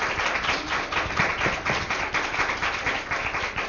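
Small seated audience applauding, a steady dense patter of many hands clapping.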